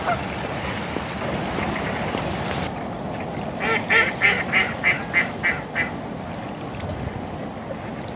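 A waterfowl gives a quick series of about eight honking calls, roughly three a second, fading toward the end, over a steady wash of water.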